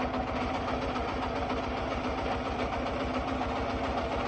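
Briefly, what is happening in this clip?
Kubota RT140 single-cylinder diesel engine on a walk-behind tractor, running steadily with a rapid, even knock while it pulls a plough through dry soil.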